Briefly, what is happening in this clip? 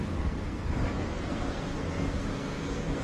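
Street traffic on a city boulevard: cars driving past over a steady low rumble.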